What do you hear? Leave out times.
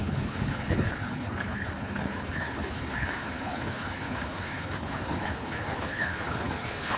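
Street traffic.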